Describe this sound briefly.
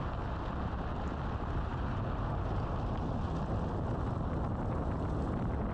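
Steady noise of a car being driven: a low rumble of tyres and wind.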